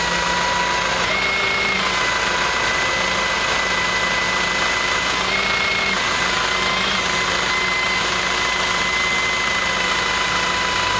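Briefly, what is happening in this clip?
Tow truck's engine running steadily during a winch pull.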